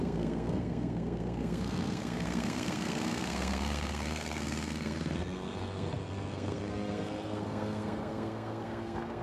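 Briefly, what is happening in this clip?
Vikhr-30 two-stroke outboard motor running with the boat under way.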